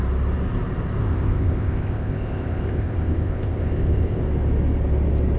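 Car engine running at low speed as the car reverses slowly: a steady low rumble that grows a little louder.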